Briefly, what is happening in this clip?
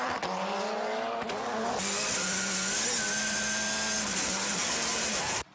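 Highly modified four-wheel-drive Ford Fiesta rally car drifting: the engine revs hard up and down over and over while the tyres squeal and skid.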